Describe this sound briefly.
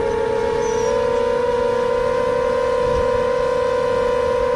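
Lumenier QAV250 racing quadcopter's brushless motors and propellers whining steadily, heard from a camera on the quad itself.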